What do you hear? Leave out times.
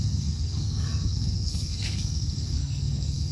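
Outdoor ambience: a steady high-pitched insect drone over a low rumble, with a few faint ticks.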